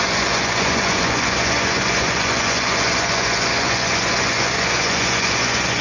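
Farm tractor engine running steadily, pulling and powering a hay mower that is cutting standing grass.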